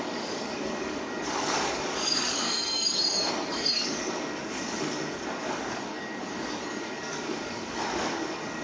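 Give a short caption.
Autorack freight cars of a Union Pacific manifest train rolling past steadily, wheels running on the rails with occasional knocks.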